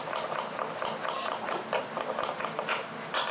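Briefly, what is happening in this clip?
Kitchen knife rapidly chopping red onions on a wooden chopping board: fast runs of blade knocks against the wood.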